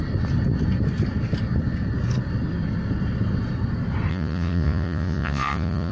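Car cabin noise while driving: a steady low road and engine rumble, with a few brief knocks, the sharpest near the end.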